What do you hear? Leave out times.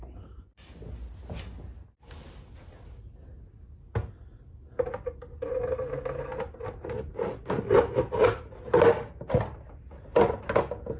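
Plastic front fender of a Yamaha R1 being slid and pressed into place between the fork legs.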